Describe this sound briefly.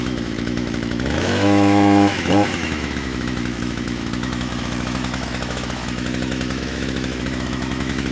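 Petrol chainsaw, a two-stroke engine, revved up and down over and over: each time the pitch rises, holds for a moment and falls back.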